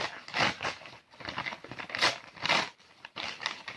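Brown paper takeaway bag crinkling and rustling in irregular bursts as hands open it and rummage inside.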